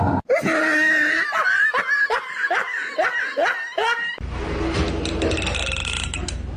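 A burst of laughter, a run of about ten quick falling 'ha' sounds. About four and a half seconds in it gives way to a quieter, steady hiss.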